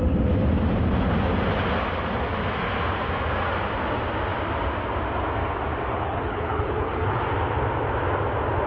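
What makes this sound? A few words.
jet engine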